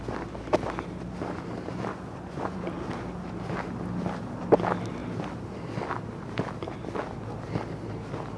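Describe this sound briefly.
Footsteps crunching on a dry dirt and gravel path at a steady walking pace.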